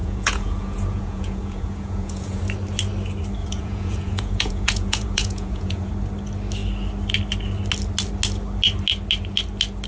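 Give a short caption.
Small hard plastic toy pieces clicking and tapping as they are handled, in irregular clusters of sharp clicks with pauses between, over a steady low hum.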